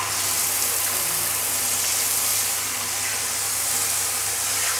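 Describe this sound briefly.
Water spraying steadily from a handheld pet-bath shower head onto a tiled floor.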